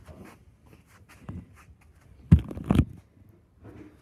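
Rustling handling noise with scattered soft taps, then two loud thumps about half a second apart past the middle.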